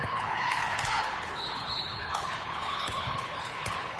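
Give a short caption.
Volleyballs being hit and bounced, many sharp knocks echoing through a large hall, amid the voices and calls of players and spectators.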